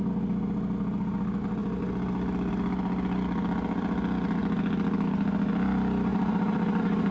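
Mini jet boat's pre-mix two-stroke three-cylinder engine running steadily at low speed as the boat comes in, then shut off suddenly near the end.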